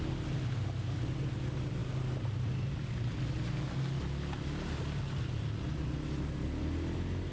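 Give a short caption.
Four-wheel ATV buggy engine running during a ride, its pitch rising and falling again and again as the throttle is opened and eased.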